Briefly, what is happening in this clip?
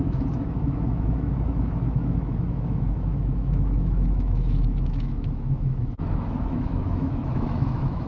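Car cabin noise picked up by a dash cam while driving slowly on town streets: a steady low engine and tyre rumble.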